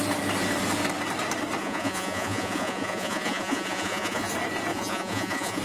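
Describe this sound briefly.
Komatsu PC210LC crawler excavator travelling on its tracks: the diesel engine runs steadily under the regularly repeating high beep of its travel alarm.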